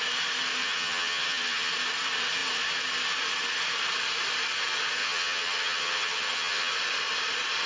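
NutriBullet 900 Series blender running steadily, blending soaked tiger nuts with added water into a smooth paste: a constant motor whirr with a faint steady hum.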